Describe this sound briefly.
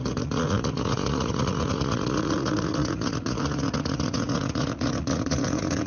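A drag car's race engine running at a loud, choppy idle.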